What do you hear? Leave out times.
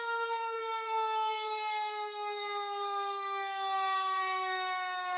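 Bumper-mounted mechanical siren on a Seagrave fire engine, tested just after repair of a blown clutch and spacer.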